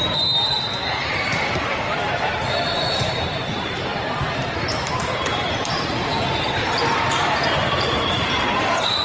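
Busy, echoing volleyball hall: a crowd of voices, with a volleyball bounced on the court floor and several sharp ball hits scattered through, a cluster of them a little past halfway. A few short high-pitched squeals near the start and near the end.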